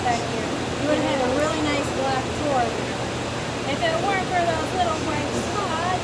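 Indistinct chatter of several voices, none of it clear enough to make out, over a steady low hum.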